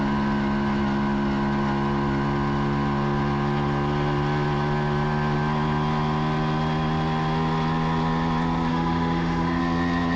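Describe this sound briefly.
Kawasaki B1's two-stroke single-cylinder engine heard from the rider's seat, pulling steadily in gear with its pitch slowly climbing.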